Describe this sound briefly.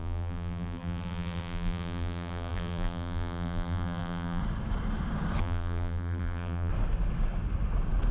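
Loud wind rumble on an action camera's microphone as a bicycle is towed along fast beside a moving car, with car and road noise underneath and a few knocks from handling the camera.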